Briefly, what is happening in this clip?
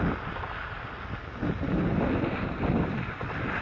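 Wind buffeting the microphone of a camera on a moving electric mountain bike, in uneven gusts, with the tyres rolling over sand and gravel.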